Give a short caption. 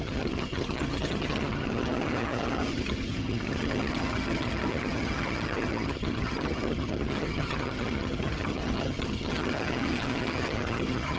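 Mountain bike rolling fast down a loose sandy and gravel trail: steady tyre noise over dirt and small loose rocks, with frequent knocks and rattles from the bike.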